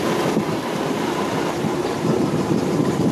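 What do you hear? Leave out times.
Quad bike engine running as it drives along, its pitch rising and falling with speed.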